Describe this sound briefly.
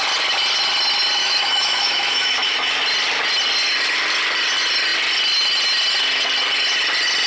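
Air-powered jackhammer running continuously as it breaks up sidewalk concrete, with a steady high whine over the hammering.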